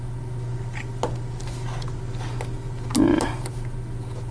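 Lego bricks clicking as they are pressed onto a plate: one sharp click about a second in and a few fainter ones, over a steady low hum.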